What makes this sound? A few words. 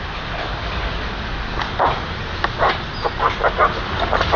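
clicks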